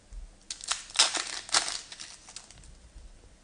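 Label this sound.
foil wrapper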